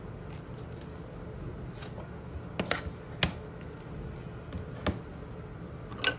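A few sharp, separate clicks and taps from trading cards and plastic card holders being handled on a table, the loudest about three and a half seconds in.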